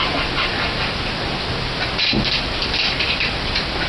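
A pet dog making faint sounds in the room, with a few short clicks and rustles about halfway through.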